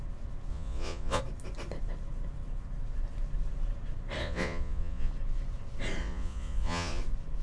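Soft, breathy laughter: a few short puffs of breath, the last and longest near the end.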